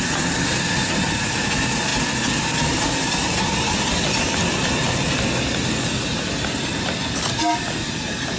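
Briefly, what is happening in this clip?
Oil-fired live-steam ten-wheeler (4-6-0) locomotive working past with its freight cars.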